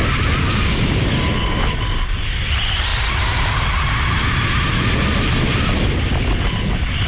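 Onboard sound of a Losi Promoto MX 1/4-scale electric RC dirt bike running on dirt: heavy wind buffeting on the mounted camera's microphone over the whine of the brushless motor and drivetrain, which rises and falls with the throttle.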